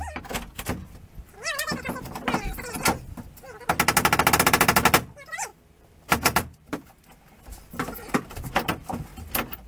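Cordless drill-driver running in a rapid, evenly pulsed hammering burst for about a second and a half, about three and a half seconds in, with scattered knocks and clatter from the work around it.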